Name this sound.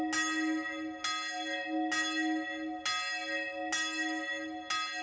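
church bell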